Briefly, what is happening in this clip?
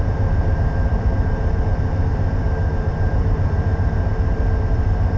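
GE P42DC Genesis locomotive's V16 diesel running while the locomotive stands still.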